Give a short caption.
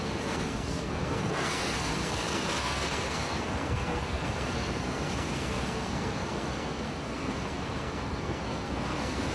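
Storm wind rushing over the microphone and rough sea breaking around a pitching boat, with several louder rushes of breaking water and gusts along the way.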